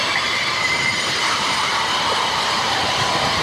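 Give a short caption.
Freight train of covered hopper cars rolling around a curve, its wheels squealing in steady high tones over the rumble of the cars.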